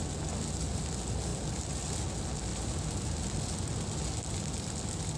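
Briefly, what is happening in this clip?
Steady road noise inside a moving car in the rain: a low rumble of the car and its tyres on the wet road, with scattered light ticks of raindrops on the windscreen.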